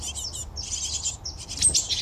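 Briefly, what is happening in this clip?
Great tit nestlings begging inside a wooden nest box.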